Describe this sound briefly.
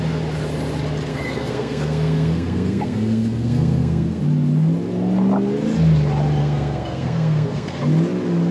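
Off-road buggy's engine running under load on a dirt track, its pitch rising and falling with the throttle.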